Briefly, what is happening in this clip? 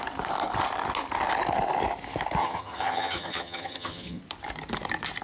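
Small plastic toy cases handled and opened by hand, with clicks, scrapes and rustles of plastic and the rattle of loose square glitter.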